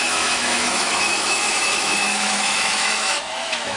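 Circular saw ripping through a sheet of tongue-and-groove OSB in one steady, loud pass. Near the end the cutting noise drops as the blade runs off the edge of the board and the motor starts to wind down.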